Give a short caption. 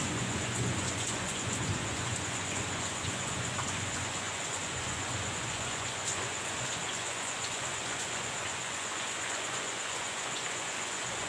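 Steady heavy rain with scattered drops ticking on nearby surfaces.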